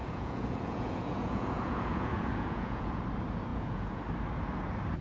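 Road traffic at a roundabout: a low engine rumble with tyre noise that swells and fades as a vehicle passes about two seconds in. The sound changes abruptly just before the end.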